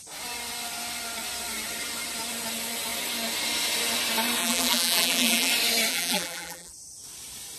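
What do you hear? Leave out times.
Lawn mowers cutting grass one after another.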